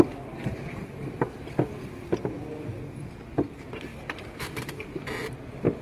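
Wooden chess pieces being set down and chess clocks being pressed: a dozen or so sharp clicks and knocks at uneven intervals over a low background hubbub, the loudest just after the start.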